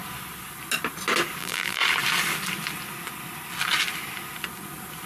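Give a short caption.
A few sharp clicks and short crackly rustles of food and tableware being handled at a camp table.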